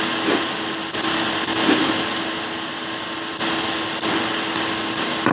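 Sparse clicks of a computer keyboard and mouse: a handful of sharp, separate taps spread over several seconds, over a faint steady hum. About five and a half seconds in comes one short, louder, duller thump.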